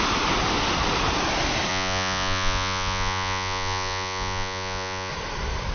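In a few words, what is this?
waterfall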